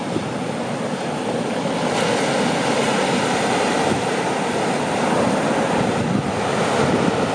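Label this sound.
surf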